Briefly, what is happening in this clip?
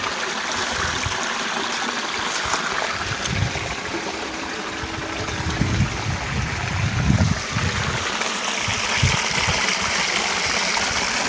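River water running over rocks: a steady rushing hiss. Irregular low thumps and a few sharp clicks come and go over it.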